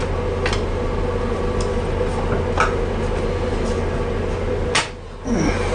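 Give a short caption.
Scattered clicks and metal clanks of a Stihl MS 250 chainsaw and hand tools being handled as the saw is taken apart.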